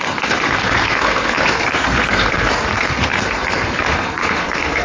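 Audience applauding, a dense steady clatter of many hands clapping that breaks out all at once.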